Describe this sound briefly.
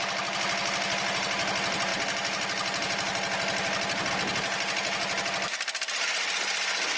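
Deutz dumper's diesel engine running loud through a short stub exhaust, with a repetitive knocking beat.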